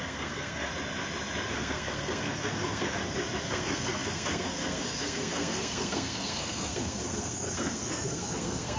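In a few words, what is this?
steam locomotive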